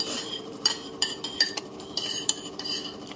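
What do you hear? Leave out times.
A metal spoon clinking and scraping on a plate in short irregular taps while eating, over a steady low hum.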